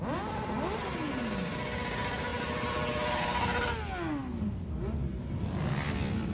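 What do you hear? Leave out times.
A group of motorcycles, sport bikes among them, riding past one after another. Several engines are revving up and falling back at once, their pitch rising and dropping repeatedly.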